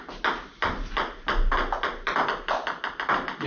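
Table tennis balls being hit and bouncing: a quick, irregular string of light clicks of balls on paddles and table, several a second.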